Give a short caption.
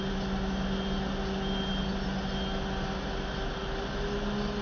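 Heavy truck engines running steadily.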